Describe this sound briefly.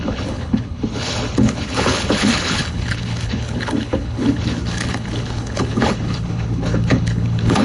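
Hands fitting an HID bulb into a plastic headlight housing: scattered small plastic clicks and handling noise.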